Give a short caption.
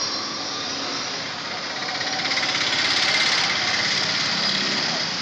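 A stream of motorcycles riding past one after another, their small engines running.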